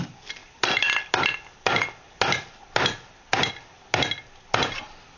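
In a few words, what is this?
woodworking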